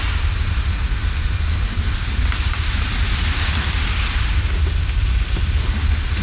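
Wind buffeting a camcorder microphone: a steady, uneven low rumble under a constant hiss, with two faint ticks a little under two and a half seconds in.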